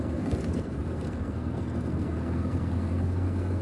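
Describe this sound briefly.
Vehicle engine running steadily as it drives, heard from inside the cab.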